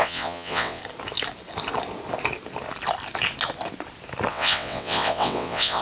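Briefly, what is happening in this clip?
Close-miked eating: a person biting and chewing food right at the microphone, with a dense, irregular run of sharp crackly clicks.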